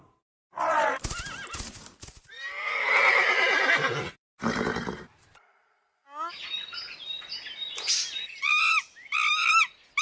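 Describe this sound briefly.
Separate animal calls cut one after another, with brief silent gaps.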